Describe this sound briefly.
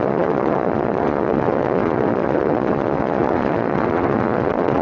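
Steady wind rush buffeting the microphone of a camera mounted on a touring motorcycle riding at road speed, mixed with engine and tyre noise.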